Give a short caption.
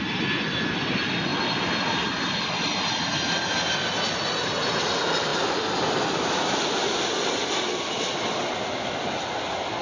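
Jet engines of a four-engined Boeing 747-400 passing low overhead on final approach: a loud, steady jet roar with a whine that falls in pitch as the aircraft goes by.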